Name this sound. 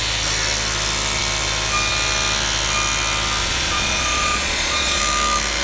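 boom lift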